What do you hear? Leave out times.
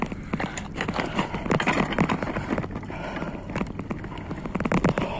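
Footsteps and the clatter of handled gear on the shore.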